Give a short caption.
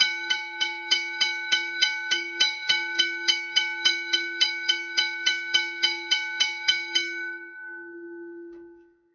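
Vintage 1930s Bryant electric railway level-crossing bell ringing.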